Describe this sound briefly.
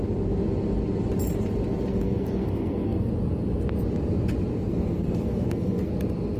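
Airliner cabin noise during takeoff: the engines and airflow make a steady low rumble heard from inside the cabin.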